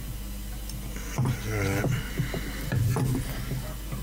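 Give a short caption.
A few faint clicks and taps as a circuit board and a soldering iron are handled on a workbench.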